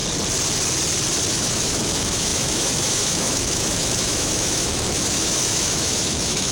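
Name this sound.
go-kart engine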